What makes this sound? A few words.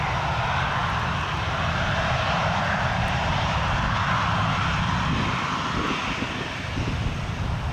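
jet airliner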